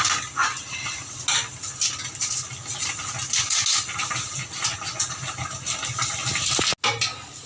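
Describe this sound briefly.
Maggi noodles bubbling in water in a pan on a high gas flame, with irregular light pops and ticks over a steady low hum, and the crinkle and taps of a foil Maggi masala sachet being shaken out over the pan.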